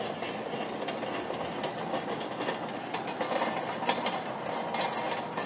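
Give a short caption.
A wheeled metal rack rattling and clattering as it is rolled across asphalt, over a steady mechanical drone.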